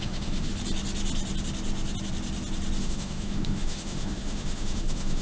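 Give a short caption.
Arteza woodless watercolor pencil scratching across bright white cardstock in quick, short strokes as a green swatch is coloured in.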